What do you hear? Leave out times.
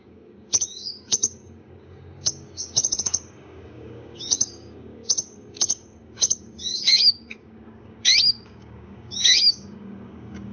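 Van Hasselt's sunbird (kolibri ninja) calling.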